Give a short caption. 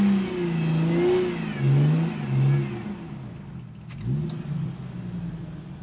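Lifted Jeep Wrangler's engine revving up and down again and again under load as it crawls over rocks and clay.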